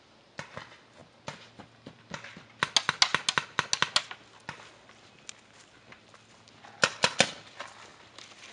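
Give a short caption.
Paintball markers firing.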